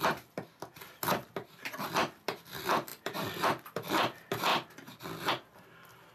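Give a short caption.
M390 steel knife blade with a fine CBN-sharpened edge shaving wood from a wooden block.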